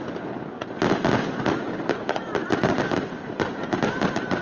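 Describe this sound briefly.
Aerial firework shells bursting in a rapid, continuous barrage: dense overlapping bangs and crackling with no pauses.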